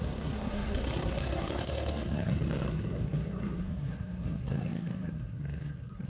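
Motorcycle engine running as it rides past, growing louder to a peak about two and a half seconds in, then fading as it moves away.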